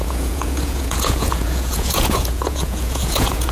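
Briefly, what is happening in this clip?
Carving knife shaving a wooden spoon handle in short pulling cuts.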